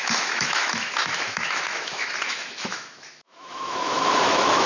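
Audience applauding, the clapping thinning and fading out over about three seconds. After a sudden cut, a steady rushing hiss with a faint whistling tone starts up.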